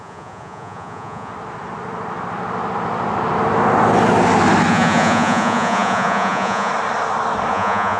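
Engine noise of something passing by: it swells steadily to a peak about four seconds in, then slowly fades.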